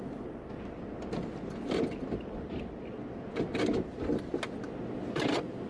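A few short knocks and rustles of a person shifting about inside a parked car's cabin, over a low steady hum; the loudest knocks come near the end.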